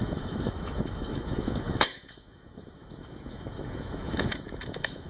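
A single sharp airgun shot about two seconds in, over a steady hiss of rain, followed by a few faint clicks near the end.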